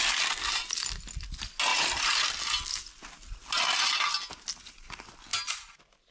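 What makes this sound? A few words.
rake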